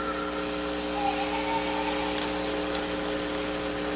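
Steady electrical hum from a live handheld microphone and sound system, several even tones over faint room noise.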